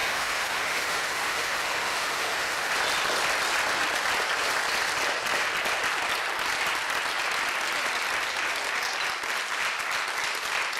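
A theatre audience applauding loudly. The clapping is dense at first and thins a little in the second half, so that single claps stand out.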